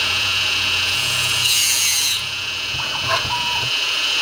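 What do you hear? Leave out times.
CNC milling machine cutting a plastic part with an end mill: the spindle whines steadily while the cutter chews through the plastic.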